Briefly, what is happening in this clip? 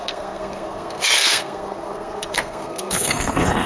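Portable ultrasonic riveting gun staking a plastic post on a car door panel.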